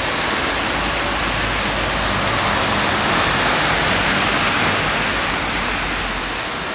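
Steady rushing outdoor noise with no distinct events, swelling a little in the middle and easing off near the end.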